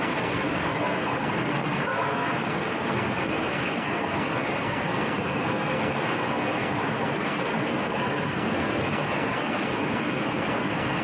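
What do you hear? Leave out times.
Steel rolling mill running: a steady, loud din of roll stands and roller tables, with no pauses.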